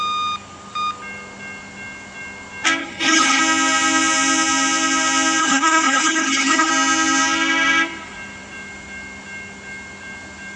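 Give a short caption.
Air horn of a rail maintenance-of-way track machine.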